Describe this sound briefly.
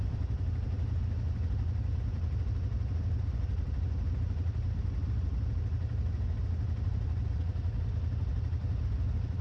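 ATV engines idling steadily, a low even running that never changes pitch or level.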